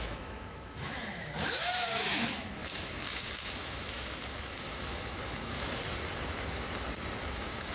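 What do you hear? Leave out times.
Wire-feed (MIG) welding on the steel corner of a Caterpillar D8 dozer blade: a steady hiss of the welding arc, broken by a few short pauses.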